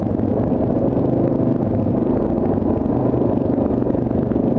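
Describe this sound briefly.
Yamaha Grizzly ATV engine running steadily at low speed over a rough dirt trail.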